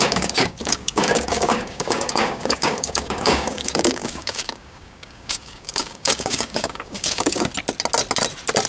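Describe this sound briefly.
A Yorkshire terrier nosing and pawing right up against the camera on a wooden deck.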